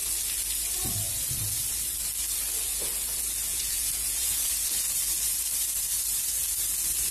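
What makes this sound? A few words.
frying onions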